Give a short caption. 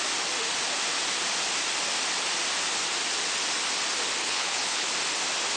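Steady, loud rush of a waterfall and the fast, shallow stream below it splashing over rocks, an unbroken hiss with no change in level.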